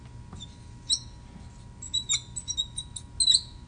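Marker squeaking on a glass lightboard as it writes. There is one short high squeak about a second in, then a run of squeaks over the next second and a half.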